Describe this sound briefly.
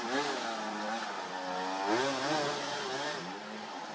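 Dirt bike engine revved hard again and again.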